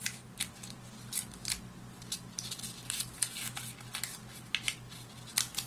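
Sheet of origami paper being folded and creased by hand: irregular short, sharp crackles and rustles as the folds are pressed down, over a faint steady hum.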